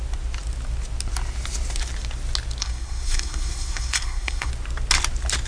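Small plastic clicks and scrapes as a plastic pry tool works the battery cable's connector out of its socket on a Gigabyte AERO 15 laptop's motherboard, with a few sharper clicks in the second half.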